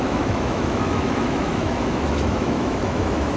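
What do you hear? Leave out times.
New York City subway #1 train running at a steady pace, with a constant low noise from the car and track that holds level throughout.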